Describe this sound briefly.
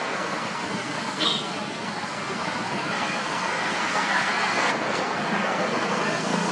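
Steady road traffic: cars, motorcycles and auto-rickshaws driving past.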